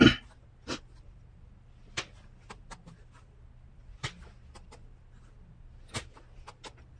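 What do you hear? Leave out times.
Pressure flakes snapping off a Wyoming tiger (oil) chert point under a bison pressure flaker.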